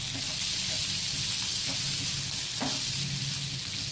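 Diced onion, carrot and sweet corn sautéing in a nonstick frying pan: a steady sizzle while a wooden spatula stirs them, with one sharp knock about two and a half seconds in.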